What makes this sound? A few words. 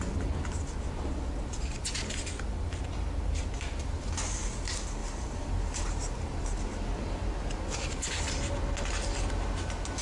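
paper pages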